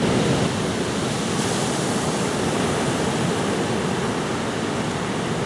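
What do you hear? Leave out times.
Ocean surf breaking on a beach: a steady wash of waves.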